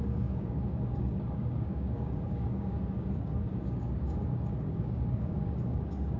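Grooming scissors snipping a bichon frise's curly face fur: faint, short, irregular snips over a steady low hum.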